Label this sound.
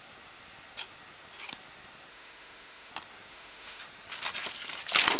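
paper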